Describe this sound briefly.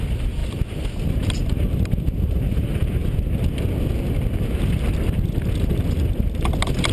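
Wind buffeting a helmet-mounted GoPro during a fast downhill mountain-bike run, mixed with tyres on loose dirt and rock and sharp clicks and rattles from a Rocky Mountain downhill bike's chain and frame.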